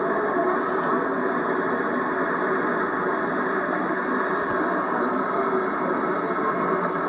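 Model trains running on the layout's track: a steady, even rolling rumble with no distinct clicks, heard from a VHS tape played back through a TV speaker.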